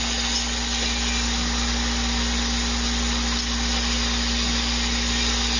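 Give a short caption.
Pouch packing machine with a vibratory bowl spoon feeder running.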